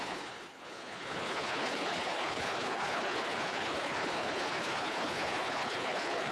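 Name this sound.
river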